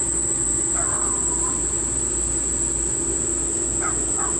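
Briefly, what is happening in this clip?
Outdoor ambience: a steady high-pitched drone of crickets or other insects over a constant low hum and rumble, with a few short, downward-sliding bird calls at intervals.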